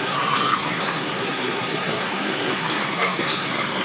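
Forest ambience: a steady high insect drone, with a short rising chirp about half a second in and a few faint clicks.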